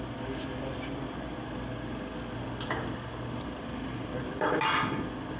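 Metal tools clinking against the spindle head of a CNC router during a bit change: a few light clicks, then one loud ringing metallic clank about four seconds in. A steady machine whine cuts off just after the start.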